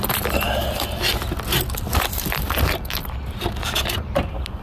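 Irregular metallic scraping, rubbing and clicking as a Honda Accord alternator is worked loose and pulled out of the engine bay by hand, with one sharp click about four seconds in.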